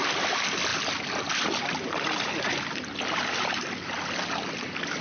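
Shallow floodwater sloshing and splashing unevenly as a push net is shoved through it by someone wading.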